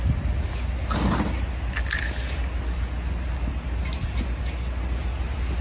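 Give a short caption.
A spinning rod being cast.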